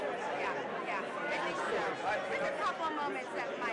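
Speech only: people talking close to the microphone over the chatter of a crowd.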